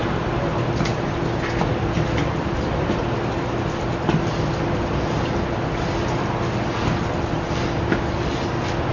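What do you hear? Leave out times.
Chopsticks mixing sauce-coated jjajang noodles in a bowl, faint small ticks over a steady low hum.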